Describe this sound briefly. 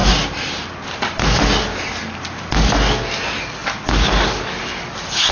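A 16 lb sledgehammer repeatedly striking a big rubber tractor tire.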